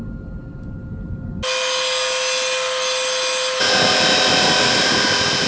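A 2x72-inch belt grinder cuts in suddenly about one and a half seconds in, running with a steady whine and hiss. About three and a half seconds in, the edge of a steel plate goes against the belt and a louder grinding joins.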